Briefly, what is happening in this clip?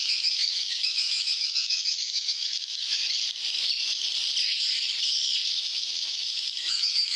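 Recorded swiftlet calls: many birds twittering and chirping in a dense, continuous, high-pitched chatter. It is the kind of 'main sound' recording used as a lure in swiftlet houses.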